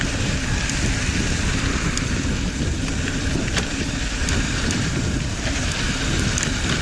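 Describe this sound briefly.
Wind buffeting the microphone of a chest-mounted action camera on a moving mountain bike, over the crunch of tyres on a dry dirt and gravel trail and frequent clicks and rattles from the bike.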